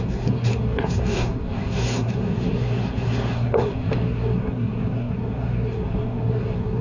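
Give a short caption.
Chef's knife slicing a carrot into batonnet sticks on a plastic cutting board.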